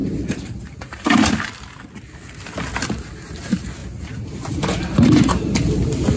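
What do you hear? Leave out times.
Coarse potting mix poured into a large plastic pot over bare roots and worked in with a gloved hand.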